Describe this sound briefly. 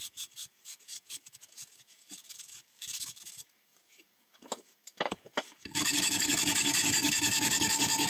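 Sharpening stone worked rapidly back and forth along a scissor blade's edge in a guided sharpening system: long runs of fast, even rasping strokes.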